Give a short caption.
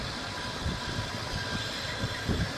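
Metal lathe running with a large workpiece turning in it: a steady machine hum with a thin whine, over irregular low knocks and rattles from the drive.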